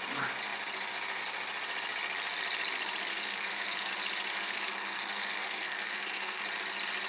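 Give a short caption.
Small candle-heated hot-air Stirling engine running steadily, its piston and belt-driven flywheel and generator making an even, continuous mechanical sound.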